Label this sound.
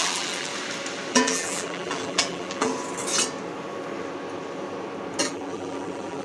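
frying food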